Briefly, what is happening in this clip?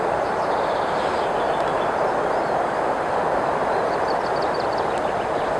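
Steady rushing open-air noise, even in level throughout.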